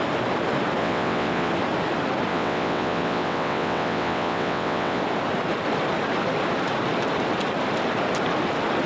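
Flood-swollen river rushing past in a strong, turbulent current: a steady, even rush of water.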